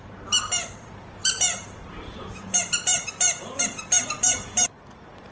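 Rubber squeaky dog toy squeezed by hand: two quick pairs of squeaks, then a fast run of about eight squeaks, roughly four a second.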